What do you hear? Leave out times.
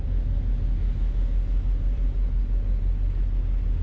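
Wind rumbling and buffeting on the microphone on the open deck of a moving ferry, with the ship's steady drone underneath.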